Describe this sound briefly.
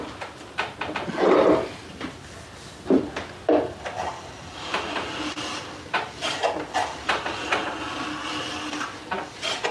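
Hand plane shaving the side of a wooden drawer in a quick run of short strokes, trimming it to fit its pocket.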